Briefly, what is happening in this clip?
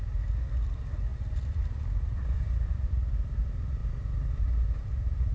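Yamaha Sniper 150 motorcycle ridden slowly through traffic, heard from the rider's seat: a steady low rumble of engine and road.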